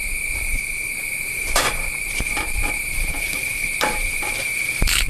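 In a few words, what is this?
cricket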